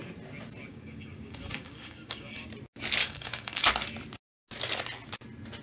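A foil Topps Chrome Sapphire card pack wrapper being torn open and crinkled, in a few loud rustling bursts from about halfway through.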